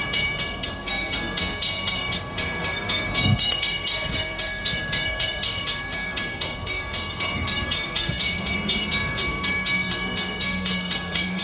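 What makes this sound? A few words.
crossing bell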